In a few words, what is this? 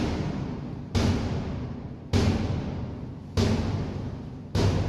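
drum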